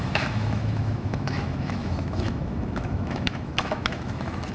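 Inline skate wheels rolling on an asphalt court, with several sharp, irregular clacks of hockey sticks hitting the ball and the ground.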